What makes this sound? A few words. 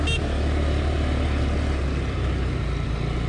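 ATV engine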